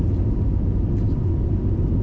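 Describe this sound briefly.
Airbus A321neo's CFM LEAP-1A engines spooling up to takeoff thrust, heard inside the cabin.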